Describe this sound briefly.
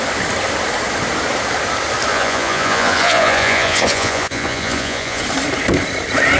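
Creek water running over rocks in a steady rush.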